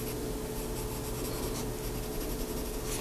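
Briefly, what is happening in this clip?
Coloured pencil scratching across paper in short, uneven shading strokes.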